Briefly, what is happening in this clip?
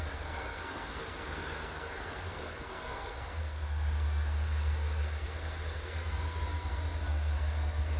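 AirCraft PowerGlide cordless hard floor cleaner running, its twin pads spinning against cushioned vinyl flooring: a steady low hum with a thin wavering whine above it. The hum swells and eases several times as the machine moves about.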